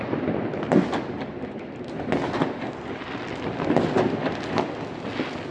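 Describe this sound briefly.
Many fireworks going off at once across a wide area.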